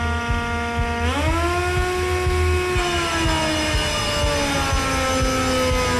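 Air motor of an Exact 360 Air pneumatic pipe saw running with a steady whine that jumps up in pitch about a second in, as the motor is unlocked for the plunge and the RPM limiter releases to full airflow, then slowly sinks in pitch as the blade takes the load of the cut. A regular low thud repeats about three times a second underneath.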